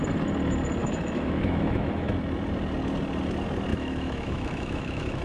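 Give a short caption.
Dirt bike engine on a rocky trail.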